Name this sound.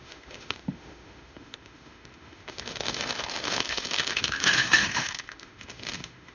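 plastic bag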